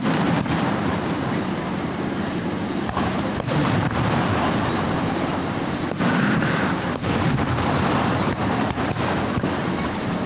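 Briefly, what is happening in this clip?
Aerial fireworks shells bursting: about ten sharp bangs at uneven spacing, over a steady background hiss.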